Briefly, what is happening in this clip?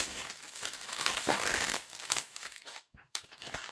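Cardboard vinyl-record mailer being torn and pulled open by hand: irregular bursts of ripping and crinkling cardboard and paper, with short pauses between them.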